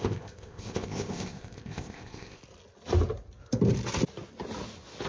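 Crinkling and rustling of food packaging being handled, in short bursts at the start and again about three to four seconds in.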